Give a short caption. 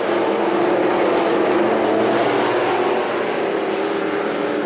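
A pack of IMCA SportMod dirt-track race cars running at speed on the oval, their V8 engines blending into a continuous wavering drone.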